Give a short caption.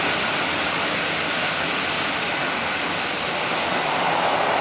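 Airbus A400M's four Europrop TP400-D6 turboprop engines running as it taxis away, a steady propeller and turbine noise with a high whine.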